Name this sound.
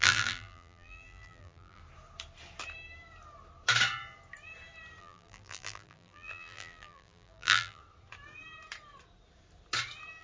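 cat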